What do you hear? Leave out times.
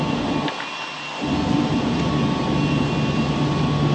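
1500 mm cast stretch film production line running: a steady machine hum with several held tones from its motors and winder.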